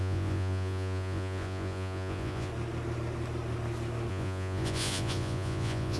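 Holden Commodore VT exhaust at idle, a low, even note from the tailpipe; the rear muffler has been cut out and replaced with a straight pipe. About four and a half seconds in and again near the end, a few clicks and rustles as a microphone cable is handled on the concrete.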